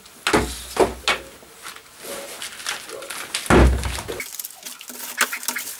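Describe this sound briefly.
Workbench handling sounds while covering foam rotor blades with heat-shrink film.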